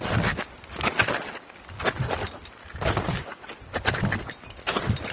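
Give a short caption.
Crampon-shod boots crunching into firm snow, step after step at an uneven pace, with a few heavier thumping footfalls.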